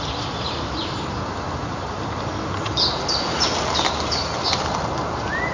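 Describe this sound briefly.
Small songbirds chirping and singing over a steady background hiss, in scattered short calls and phrases, ending in a fast run of repeated notes that grows louder.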